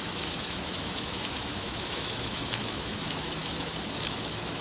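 Pork belly and kimchi sizzling steadily on a hot griddle, with a few faint clicks.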